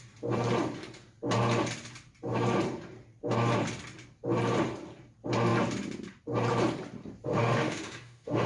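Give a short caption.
GE belt-drive top-loading washing machine agitating a load.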